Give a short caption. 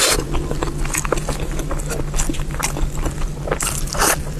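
Close-up eating: a person biting and chewing crunchy food, with irregular crisp crunches.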